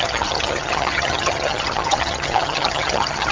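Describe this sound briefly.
Shallow water flowing and trickling in a flooded rice paddy: a steady, even trickle.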